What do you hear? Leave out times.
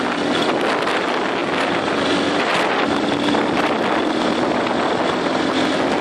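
Dirt bike engine running while riding, its note shifting up and down with the throttle, with wind rushing over the microphone.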